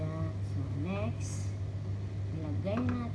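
Short stretches of a person's voice over a steady low hum.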